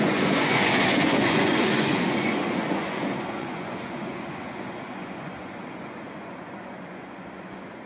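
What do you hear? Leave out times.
A DB Class 642 Desiro diesel multiple unit passing close by.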